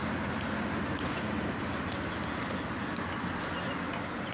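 Steady outdoor background noise, a low rumble and hiss like distant traffic or wind on the microphone, with faint ticks about once a second.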